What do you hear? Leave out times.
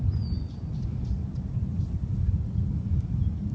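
Low wind rumble on the phone's microphone in open marshland.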